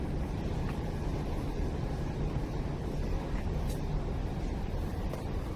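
Steady city street ambience: an even low rumble of background traffic and town noise, with no distinct events.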